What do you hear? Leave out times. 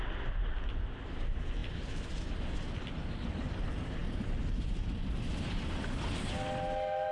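South African Class 19D steam locomotive running past with its passenger train, its working sound and the rumble of wheels on rails continuing throughout.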